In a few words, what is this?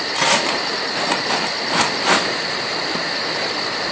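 buzzing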